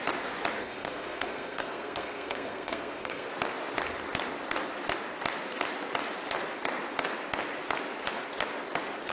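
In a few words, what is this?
applause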